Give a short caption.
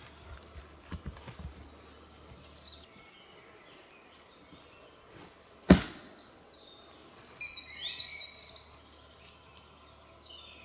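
An axe chopping into an upright log to split it for a Swedish torch.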